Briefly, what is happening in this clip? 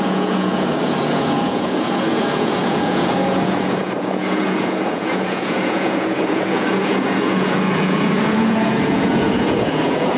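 Comeng electric train standing with a steady hum.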